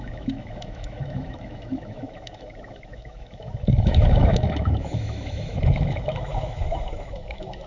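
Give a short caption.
Underwater scuba breathing through a regulator.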